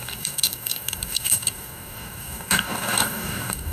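Small sharp clicks and taps from a diecast toy plane being handled, its little landing-gear doors snapping open, with two louder clicks about one and a half and two and three-quarter seconds in as it is put down on a toy runway.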